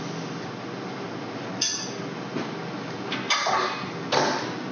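A plate clinking and knocking against a microwave oven as warmed asparagus is taken out: three sharp knocks, the first about two seconds in, the last near the end, over a steady low hum.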